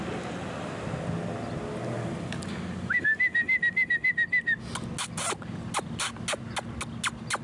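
A short high trill of rapid notes about halfway through. Then a steady run of sharp clicks, about four a second, as a small dog wearing a plastic cone collar moves about on a concrete sidewalk.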